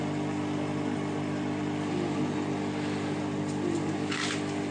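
Aquarium filter motor humming steadily, with one brief scratchy crackle near the end.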